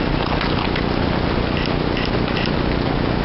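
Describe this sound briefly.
Belgian Shepherd mix puppy licking and mouthing a raw carrot: scattered soft crunches and wet clicks over a steady hiss.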